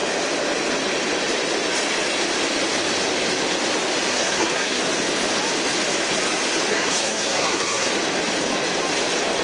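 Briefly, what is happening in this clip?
Freight cars rolling past on a curve: a steady rumble of steel wheels on rail.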